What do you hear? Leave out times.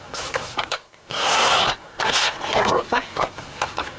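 Paper being handled on a plastic paper trimmer.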